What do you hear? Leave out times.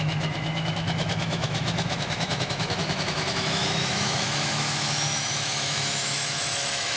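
John Deere pro stock pulling tractor's turbocharged diesel engine running flat out under load as it drags the weight sled.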